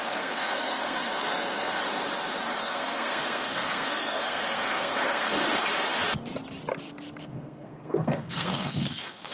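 Vacuum cleaner running as its nozzle sucks dust and grit out of a sliding window track. About six seconds in it cuts off abruptly, leaving a few faint clicks, then a quieter steady noise starts up.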